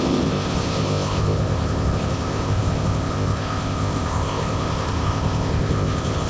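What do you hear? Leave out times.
Steady road noise from a vehicle moving in traffic: a low engine hum under an even rush of wind and tyre noise, with a faint steady whine, unbroken throughout.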